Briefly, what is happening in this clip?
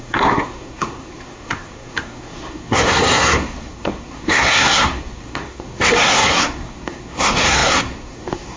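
A steel burnisher is drawn over and over along the edge of a card scraper clamped in a vise, in about twenty short, quick strokes that turn its burr out again. After a short pause come five longer strokes of the freshly burred card scraper shaving a hardwood board and raising curls.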